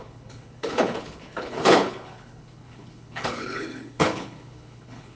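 Kitchen handling noises: a refrigerator door shut and things handled at the counter, giving a string of separate knocks and clatters, the loudest about one and a half seconds in, over a low steady hum.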